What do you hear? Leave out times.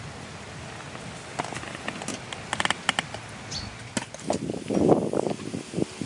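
Outdoor ambience: a steady low hiss with a few faint high chirps.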